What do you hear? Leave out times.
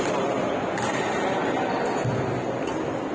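Badminton rackets striking a shuttlecock during a doubles rally: several sharp, irregularly spaced hits over a steady background of voices.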